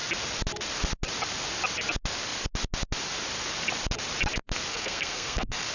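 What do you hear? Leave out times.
Loud, steady white-noise hiss of corrupted audio, broken many times at irregular intervals by brief cut-outs and sudden louder peaks.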